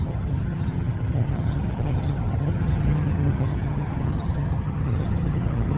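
City street ambience: a steady low rumble of traffic, with faint regular footsteps about twice a second.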